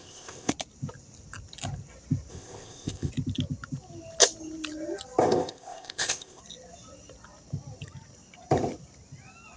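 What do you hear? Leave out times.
Cooked crab being eaten: shells cracked and bitten open, with chewing between scattered sharp cracks and crunches.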